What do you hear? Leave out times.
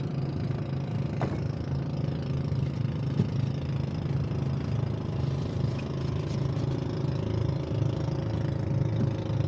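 Small engine of a wooden outrigger fishing boat running steadily in a low, even hum.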